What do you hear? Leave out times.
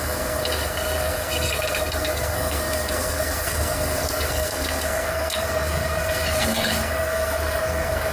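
Steam blower of a Sweet William miniature steam locomotive hissing steadily up the chimney with a constant tone, drawing the fire after the boiler has raised steam.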